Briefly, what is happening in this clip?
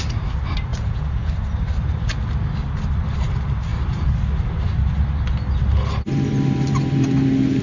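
Small metallic clicks and rattles of tire inflation hose fittings being unscrewed by hand from a semi-trailer wheel end.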